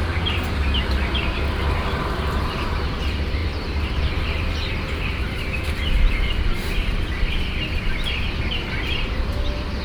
後壁湖門市, Hengchun Township - Morning at the convenience store
Morning at the convenience store, traffic sound, Bird cry, Dog barking